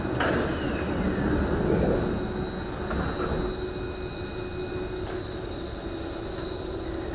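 Singapore MRT East-West Line train's doors shutting with a knock about half a second in, then the train pulling away from the station: a steady wheel-and-rail rumble with a steady electric motor tone above it, and another knock near the end.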